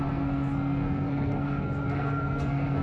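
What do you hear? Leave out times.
Dennis E40D double-decker bus drivetrain heard from the upper deck under way: a steady engine rumble with a steady whine.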